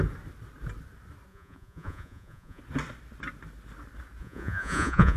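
Clothing rustle and scattered knocks and clunks as a firefighter pulls on a vest and climbs into a fire engine's cab, with one heavy thump about five seconds in. Near the end the truck's engine starts up and runs steadily.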